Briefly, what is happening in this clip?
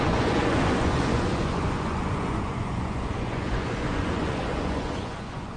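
Ocean surf: waves breaking close to shore and washing up the beach.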